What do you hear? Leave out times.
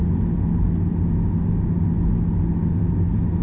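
Cabin noise of a Boeing 737-800 taxiing: a steady low rumble from its CFM56 engines at taxi power and its wheels on the taxiway.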